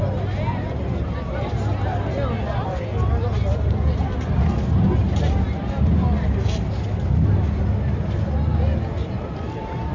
LA - martin luther king memorial parade at crenshaw / martin luther king jr, spectators and water sellers
CA, USA, 20 January, 13:30